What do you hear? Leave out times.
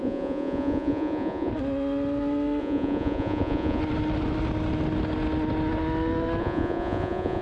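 600cc race motorcycle engine heard onboard, revving up as the bike accelerates, holding high revs at speed.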